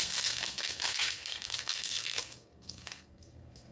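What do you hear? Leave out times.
Foil booster pack wrapper crinkling in the hands and being torn open, in irregular bursts of rustling.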